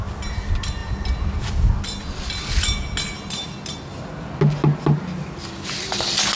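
A kitchen pan being drummed on by a toddler: scattered light knocks and clatter, then three quick hard hits about halfway through, each leaving a brief low ring, and another short burst of hits near the end.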